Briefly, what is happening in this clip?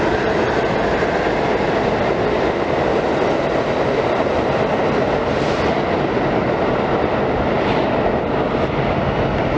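New York City subway B train pulling out of the station, a steady rumble of wheels and motors on the rails that carries on loud as the train runs into the tunnel.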